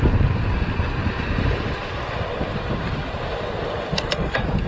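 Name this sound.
wind noise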